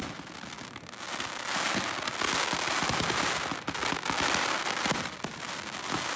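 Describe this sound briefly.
Dense barrage of aerial fireworks bursting overhead.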